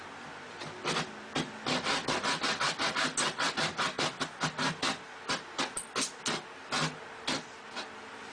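Hand saw cutting through wood in quick back-and-forth strokes, about four a second. The strokes start about half a second in and stop a couple of seconds before the end.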